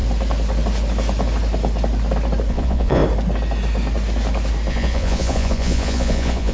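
Red wine and veal stock braising liquid starting to simmer in a cast iron braiser, a faint steady bubbling. About three seconds in comes one sharp metal clank with a brief ring, the emptied stainless saucepan being set down.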